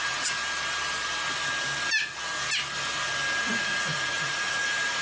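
Hair dryer running steadily with a thin, constant whine. Over it a small puppy gives three short, high yips that drop in pitch, about half a second, two seconds and nearly three seconds in.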